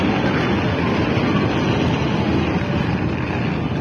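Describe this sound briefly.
Steady, even rushing noise with no distinct events: wind and open-air ambience on a station platform.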